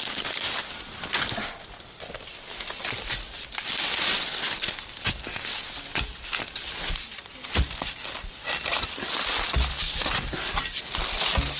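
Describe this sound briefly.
Footsteps crunching through dry bamboo leaf litter, with twigs and bamboo stems rustling and snapping as someone pushes through undergrowth.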